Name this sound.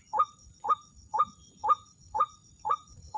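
waterhen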